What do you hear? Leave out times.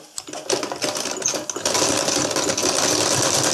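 Old Podolsk domestic sewing machine stitching steadily through leather and bias binding laid over a paper strip. A few light clicks of handling come first.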